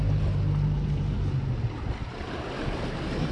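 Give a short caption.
Outboard motors running with a steady low hum, under the wash of water against the hull and wind on the microphone.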